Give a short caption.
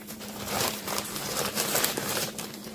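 Crumpled paper crinkling in irregular crackles as hands push pine nuts in among the paper wads stuffed into a stainless steel parrot foraging cage.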